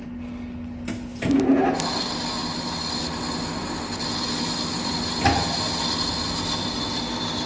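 Large engine lathe's spindle engaged about a second in, bringing the heavy chuck with a steel block up to speed, then running steadily with a high whine. A single short knock comes about five seconds in.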